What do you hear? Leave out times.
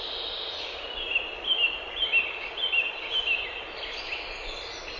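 Egg-dipped bread slices frying in oil in a non-stick pan: a crackling sizzle that swells and fades in waves.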